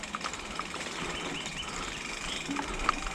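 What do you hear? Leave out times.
Mountain bike rolling slowly over a dirt trail: tyre noise with scattered, irregular clicks and rattles from the bike.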